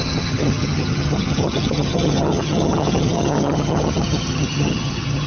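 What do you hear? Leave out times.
A river ferry's engine running with a steady low drone.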